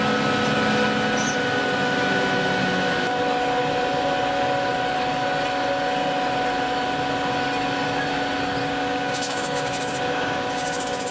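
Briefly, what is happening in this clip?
CNC router spindle running with a steady whine made of several even tones over a hiss.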